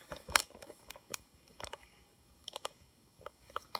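Scattered sharp clicks and taps, the loudest about half a second in, as small hands fiddle with a small cardboard product box, trying to open it.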